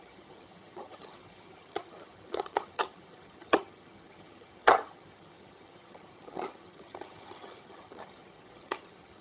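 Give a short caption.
Fingernails tapping and scratching on a cardboard box: scattered sharp taps and clicks.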